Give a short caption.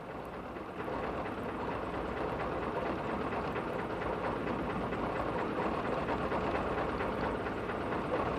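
A motor launch's engine running steadily at sea.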